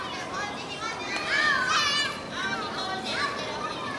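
Young children's high voices calling and chattering over a general background murmur of a crowd, loudest about halfway through.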